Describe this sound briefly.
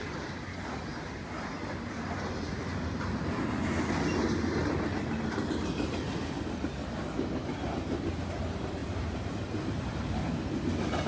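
Norfolk Southern freight train of waste-container flatcars rolling past at close range: a steady rumble of wheels on rail, with wheels clicking over rail joints and occasional sharp clanks. The sound swells louder several times as cars go by.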